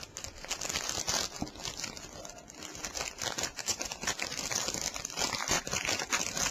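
Foil wrapper of a Topps Finest trading-card pack crinkling and tearing as it is opened by hand: a dense run of sharp crackles.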